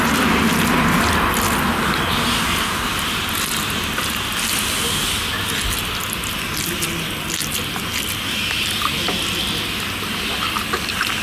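Fingers mixing cooked rice with green gram dal on a steel plate: soft wet squishing, with scattered light clicks against the metal.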